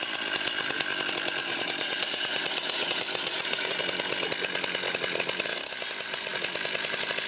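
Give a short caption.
Two-stroke chainsaw running, its engine pitch dipping and swinging back up several times.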